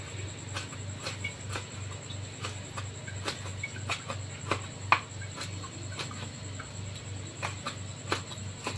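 Large kitchen knife chopping cooked pork large intestine on a cutting board: steady knocks of the blade on the board, about two a second, one a little louder about five seconds in.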